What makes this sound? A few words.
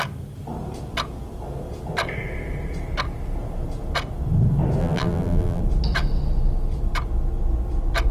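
clock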